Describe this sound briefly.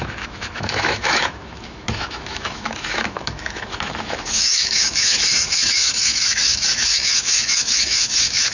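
Quick, rhythmic scrubbing strokes.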